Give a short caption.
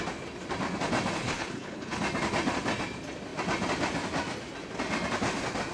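Freight train passing at speed over railroad diamond crossings.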